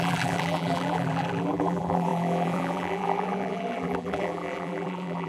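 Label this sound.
rally car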